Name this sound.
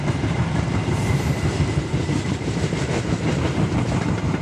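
train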